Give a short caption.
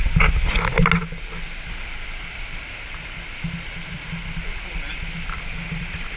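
Shallow mountain stream running with a faint steady hiss.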